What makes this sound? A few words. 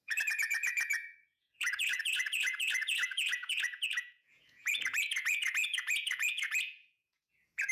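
bulbul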